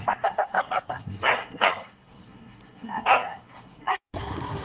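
A dog barking: a quick string of short yaps in the first second, then two louder barks and one more a little later.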